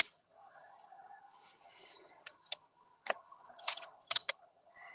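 One sharp crack near the start, then a run of light metallic clicks and rattles, typical of the Remington 597 .22 semi-automatic rifle's action being worked by hand after it failed to reload the next round.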